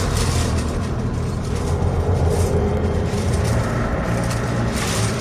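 Low, steady rumbling drone of a tense film underscore, with a light hiss above it.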